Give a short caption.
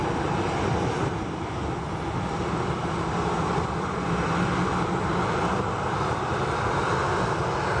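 Boeing 737-800's twin CFM56 jet engines running at taxi power as the airliner rolls slowly past close by. It is a steady jet rush with a faint whine.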